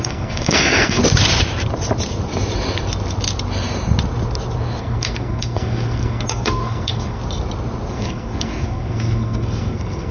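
Small metal handling sounds of a steel retaining spring clip being worked onto the back of a disc brake pad: a short scrape about half a second in, then a few sharp clicks as it is pressed and snapped into place about halfway through.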